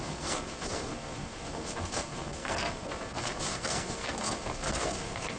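Small clicks, taps and rubbing from hands working the rudder and its pushrod linkage on a foam RC airplane. The clicks come irregularly and grow busier after the first couple of seconds.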